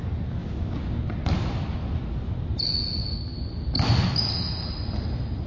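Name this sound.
basketball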